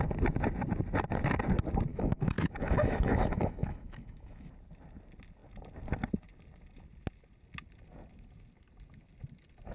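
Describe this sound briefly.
Muffled underwater noise.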